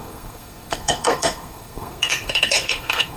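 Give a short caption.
A spoon clinking and scraping against a glass jar of whipped cream as it is scooped onto mugs of cocoa, in short groups of quick clinks.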